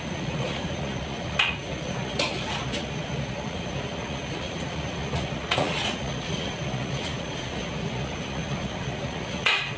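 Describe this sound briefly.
Steady low rumble of kitchen cooking noise, with about half a dozen short, sharp knocks and clicks of cookware scattered through it.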